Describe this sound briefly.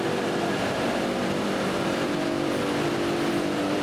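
BTS Skytrain electric train standing at an elevated platform, its onboard equipment humming steadily.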